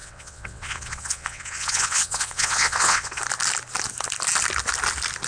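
Foil trading-card pack wrapper being torn open and crinkled by hand: a dense run of sharp crackles starting about half a second in, loudest in the second half.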